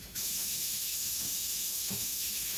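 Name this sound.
water tap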